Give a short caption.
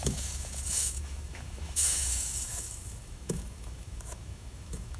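Soldering iron melting solder onto the seam of a brass lamp vent cap, the flux sizzling in two short hisses.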